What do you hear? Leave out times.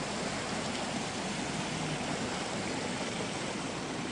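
Clear mountain stream flowing over rocks, a steady rushing of water.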